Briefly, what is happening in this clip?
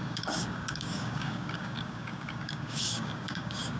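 Scattered computer mouse clicks and light keyboard taps as image files are selected, with a few short rustles over a steady low room hum.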